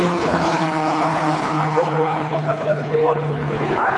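Racing car engines at speed, passing behind the catch fence. They hold a steady pitch, then fall in pitch during the second half as a car goes by.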